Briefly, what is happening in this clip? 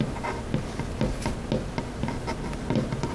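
Fingernails and fingertips tapping and scratching on a wooden tabletop.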